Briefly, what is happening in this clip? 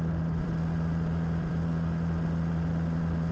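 Suzuki DL650's V-twin engine running steadily at cruising speed, with a constant rush of wind and road noise.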